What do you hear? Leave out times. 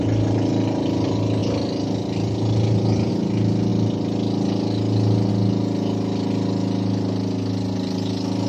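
Inboard engine of a motorized outrigger boat (bangka) running steadily under way, over a hiss of wind and water.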